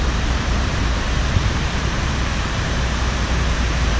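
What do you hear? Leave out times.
Steady rushing of water cascading down the walls of the 9/11 Memorial's reflecting pools, an unbroken waterfall hiss.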